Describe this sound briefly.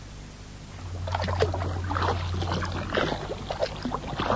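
Canoe paddle working the water.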